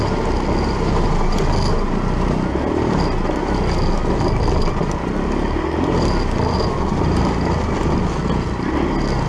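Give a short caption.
An old MTD single-stage snowblower converted to a high-current electric motor, its motor and auger running under load as they chew through deep snow and throw it. The motor draws nearly 400 amps under load. The sound is loud and steady.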